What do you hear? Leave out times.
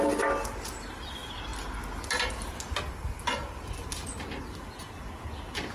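Metal barbecue tongs clinking against a gas grill's grate as cooked sausages are lifted off: a few separate sharp clinks, some with a short metallic ring. Faint bird chirps sound in the background.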